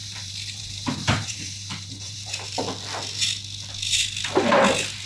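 MeArm robot arm's micro servo motors whirring in short spurts, with small clicks and rattles, as the arm is steered joint by joint; the loudest spurt comes near the end.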